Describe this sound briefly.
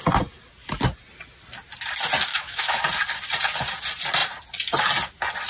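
A few light knocks of a clear acrylic stamping block and other tools set down on a craft mat.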